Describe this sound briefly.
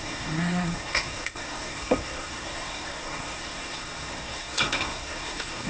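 Broccoli and tofu sizzling steadily in a hot wok, with a few scattered light clicks.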